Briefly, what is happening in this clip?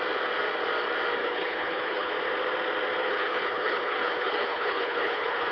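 Harbor Freight angle grinder with an abrasive disc running steadily against the lip of an aluminum wheel rim, sanding out gouges.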